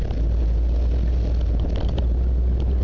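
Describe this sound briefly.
Jeep CJ7 engine running as the Jeep drives a rough dirt trail: a steady low rumble with scattered light clicks and rattles.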